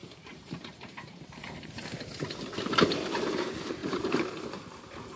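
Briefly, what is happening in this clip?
A steel garden dump cart rattling and clattering as it is pulled across grass, along with footsteps.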